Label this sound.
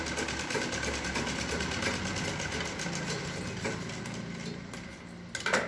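sewing machine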